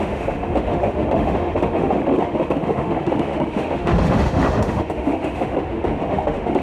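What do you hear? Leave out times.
Steady rumble and clickety-clack of a moving passenger train's wheels on the rails, heard from inside a coach.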